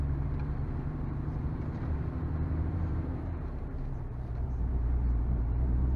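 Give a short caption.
Lorry's diesel engine droning steadily from inside the cab while driving uphill, with road noise.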